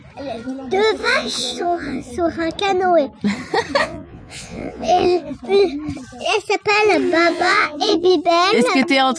Rue du Schnokeloch, Strasbourg, France - children jokes in the schoolyard
children sharing jokes and funny stories in the yard of the school during summer holydays